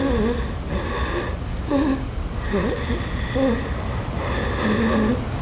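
A woman's soft, low voice in a few short wavering sounds with pauses between them, over a faint steady room hum.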